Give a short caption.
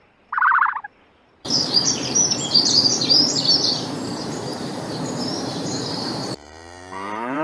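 A string of different animal calls. First come four short repeated calls.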